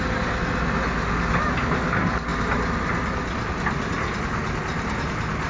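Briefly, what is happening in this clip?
Diesel engines of Sumitomo hydraulic excavators running steadily under load as they lift an overturned dump truck back onto its wheels.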